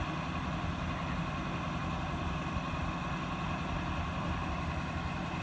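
An engine idling steadily: a constant low hum with a few steady, unchanging tones above it.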